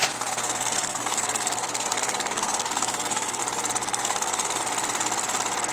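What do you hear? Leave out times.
Home-movie film projector running, a steady fast mechanical clatter.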